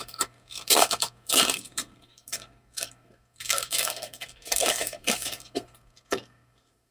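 Packaging rustling and crinkling as a hardcover diary is handled, in irregular short bursts that stop about six seconds in.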